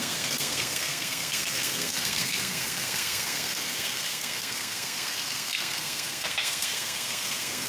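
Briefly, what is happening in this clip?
Rain mixed with small hail falling steadily: a dense, even hiss with many small sharp ticks of hailstones striking the paving and hard surfaces.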